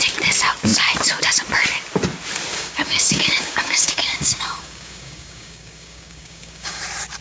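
A person whispering in irregular breathy bursts for about five seconds, then a much quieter stretch.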